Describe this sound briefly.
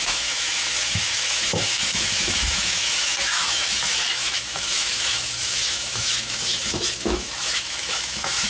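Rice frying in oil with soy sauce and seasonings in a large wok, sizzling steadily while a spatula stirs and scrapes through it, with scattered sharp taps of the spatula against the pan.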